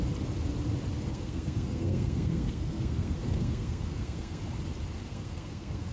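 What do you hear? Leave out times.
Thunder rumbling over steady rain.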